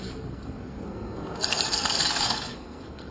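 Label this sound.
metal ratcheting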